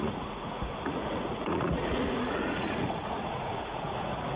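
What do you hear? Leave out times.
1/10-scale RC crawler truck (FMS Toyota Land Cruiser FJ40) knocking and clattering over rocks.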